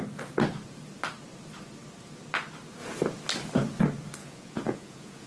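Basketball sneakers (Nike LeBron 9 Lows) stepping, shifting and scuffing on a wooden floor: about a dozen short, irregularly spaced taps and scuffs.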